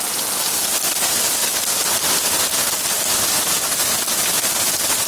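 Heavy storm rain pouring down: a steady hiss of rain with scattered sharp taps of drops hitting hard surfaces.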